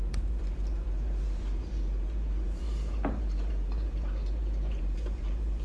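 A steady low hum under the quiet sounds of a meal: a few faint clicks of forks on plates and soft chewing, with a brief slightly louder noise about two and a half seconds in.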